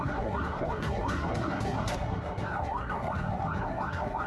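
Patrol boat's siren wailing rapidly up and down, about three sweeps a second, over a low rumble of engine and wind. About two seconds in come a few sharp cracks: warning shots fired into the air.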